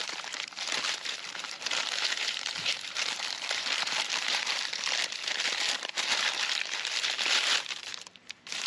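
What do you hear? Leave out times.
Plastic MRE ration packaging crinkling and rustling as it is pulled open and handled. It is dense and continuous for most of the time.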